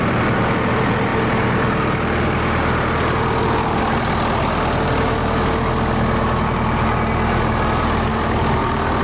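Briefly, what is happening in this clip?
Preet 6049 tractor's 60 hp diesel engine running steadily at about 1100 rpm under load, driving a size-8 rice mill. The mill's belts and pulleys whir along with the engine in one loud, even drone.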